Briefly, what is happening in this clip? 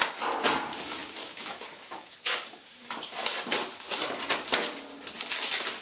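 Cardboard and plastic stretch wrap rustling, crinkling and tearing as a large shipping box is pulled open by hand, with scattered sharp cracks and knocks.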